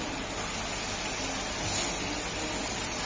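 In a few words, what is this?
frying food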